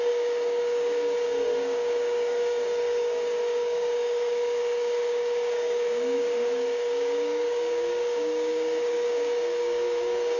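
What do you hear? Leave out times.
Metal lathe running with a steady mid-pitched hum and whine.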